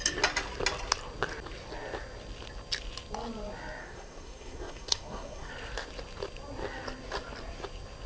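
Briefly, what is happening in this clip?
Close-miked eating of crunchy chatpate, a spiced puffed-rice snack: crisp crunching and mouth sounds, with a metal spoon clicking against ceramic plates.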